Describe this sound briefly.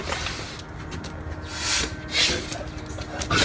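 Two large dogs play-wrestling on concrete: quick clicks and scuffs of claws and paws.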